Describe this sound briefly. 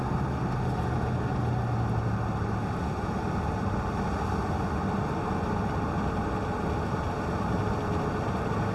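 Car interior noise while driving: steady engine and road noise with a low hum.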